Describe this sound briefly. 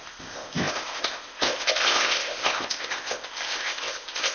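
Corrugated cardboard and wrapping paper rustling and scraping as they are folded around a parcel, with brown packing tape pulled off a handheld tape dispenser and pressed down several times, with short ripping swishes and clicks.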